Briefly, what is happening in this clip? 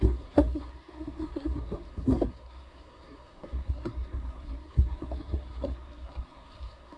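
Irregular knocks, taps and rustling from fishing gear and a caught fish being handled aboard an inflatable boat.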